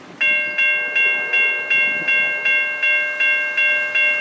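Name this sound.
crossing bell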